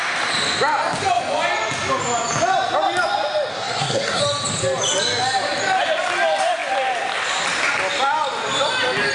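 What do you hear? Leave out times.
A basketball game on a hardwood gym floor: the ball bouncing, many short squeaks of sneakers, and voices of players and spectators echoing in the large hall.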